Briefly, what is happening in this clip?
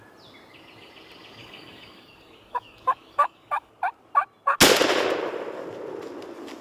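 Songbirds singing in spring woods.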